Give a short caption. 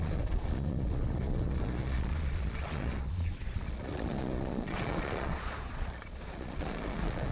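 Wind buffeting the microphone of a camera carried by a downhill skier. Several swells of hiss from skis scraping over packed snow rise and fall in it.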